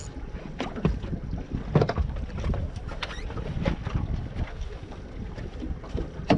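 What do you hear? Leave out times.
Wind buffeting the microphone and water slapping against the hull of a small boat at sea, with scattered sharp knocks.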